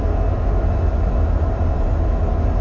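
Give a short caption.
Steady ship's engine-room machinery noise.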